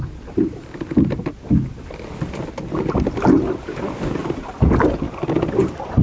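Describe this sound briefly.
Gusty wind buffeting the microphone in irregular bursts, with water slapping against the side of a small boat.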